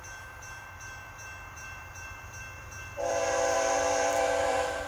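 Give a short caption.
A distant BNSF freight locomotive's multi-note air horn sounding for a grade crossing.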